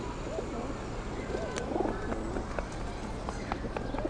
Mostiček nad Kornom, Nova Gorica, Slovenija - Pogovor ob pticah
Two older folks talking about the birds surrounding them.
Nova Gorica, Slovenia, 7 June 2017